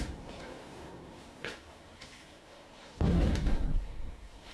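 Household knocks and thuds: a thump, a short knock about a second and a half later, then a louder, longer heavy clatter lasting more than a second.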